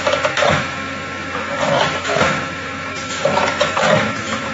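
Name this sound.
mouse and keyboard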